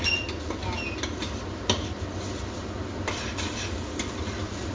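A spoon stirring and scraping beaten eggs and bitter gourd around a frying pan, with irregular knocks of the spoon against the pan (a sharp one about two seconds in), over a light sizzle of frying as the egg scrambles.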